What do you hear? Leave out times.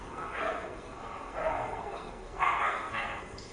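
Dogs barking and yipping in short calls, about a dozen spread through.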